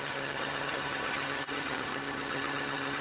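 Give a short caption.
A 2013 Volkswagen Tiguan's 2.0-litre turbocharged four-cylinder engine idling steadily, heard from beside the open engine bay.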